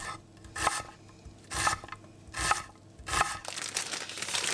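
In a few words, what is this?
food preparation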